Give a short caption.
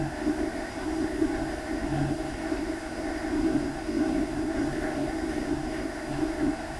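Steady underwater hum and hiss of a swimming pool, heard through an action camera's waterproof case, with a constant low tone running throughout.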